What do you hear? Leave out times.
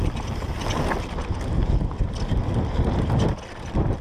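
Heavy wind buffeting the microphone of a fast-moving downhill mountain bike, with the clatter and knocks of the Specialized Demo's chain, frame and suspension over a rough dirt trail.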